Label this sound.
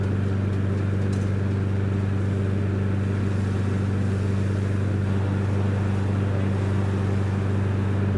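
lawnmower engine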